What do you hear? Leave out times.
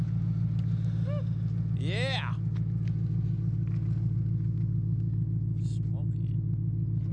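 Holden VY Commodore wagon's LS1 V8 running steadily at a constant speed right after a burnout.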